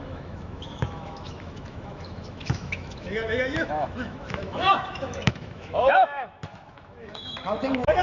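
A football being kicked between players: a few sharp thuds of boot on ball, about a second in, near three seconds and about five and a half seconds in. Players shout in between, loudest just after six seconds.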